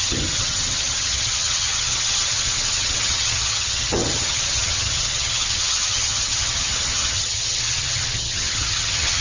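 Compressed-air paint spray guns hissing steadily while spraying paint onto a camper body, over a low steady hum.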